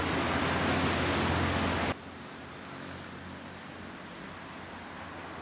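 Outdoor background noise: a steady rushing hiss with no clear source. About two seconds in it drops abruptly to a quieter level.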